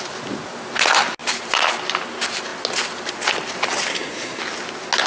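Sharp cracks of a softball fielding drill: a bat hitting a softball and the ball smacking into leather gloves. Two loud ones come close together about half a second in, and another comes near the end.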